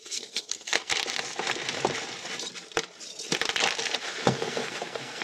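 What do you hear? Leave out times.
Blocks of dyed gym chalk being crushed and crumbled by hand: dry crunching and crackling of chalk breaking into pieces and powder.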